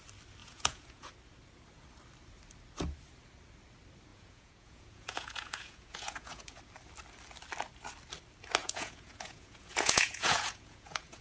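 Iceberg slime crackling and crunching as fingers press through its hardened top crust and knead the slime beneath. A few sparse crackles come first, then dense, crunchy crackling starts about halfway through and is loudest near the end, where it cuts off suddenly.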